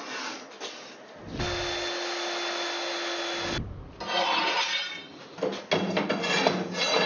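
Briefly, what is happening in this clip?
Metalworking power tools in a run of short segments.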